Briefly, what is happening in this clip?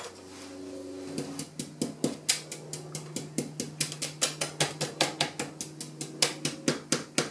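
Light tapping and clinking on glass: two single clinks.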